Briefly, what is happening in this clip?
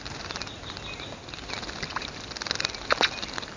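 Orioles bathing in a shallow bird bath, wings flicking water: a faint, irregular patter of splashes and flutters.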